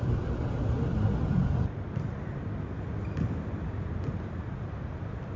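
A low steady rumble that cuts off suddenly about two seconds in, followed by a basketball bouncing on a hard court floor: a few sharp bounces about a second apart.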